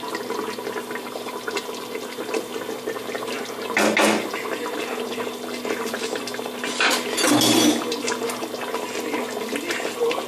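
Thick, reduced honey-sweet meat sauce simmering in a stainless steel pot, with light bubbling over a steady faint hum. Two brief louder clatters come about three and a half and seven and a half seconds in.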